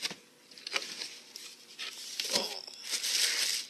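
Cable packaging being handled and opened: a few short clicks and knocks, then loud, continuous rustling and crinkling in the last second or so.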